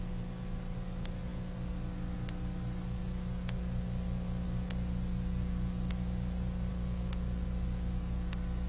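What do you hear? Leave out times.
Steady electrical hum and hiss with faint clicks at fairly regular intervals, the noise floor of an old film transfer with no live sound.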